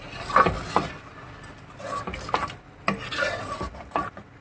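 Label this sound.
pouring water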